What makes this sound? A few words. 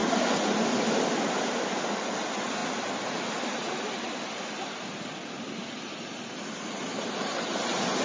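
ocean waves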